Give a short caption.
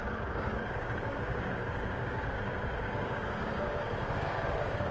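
Small single-cylinder 150 cc motorcycle engine idling while stopped at a traffic light, with steady street traffic noise around it.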